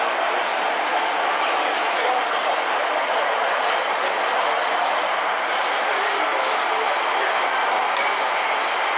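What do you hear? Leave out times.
Steady outdoor background noise with indistinct distant voices and no distinct mechanical events.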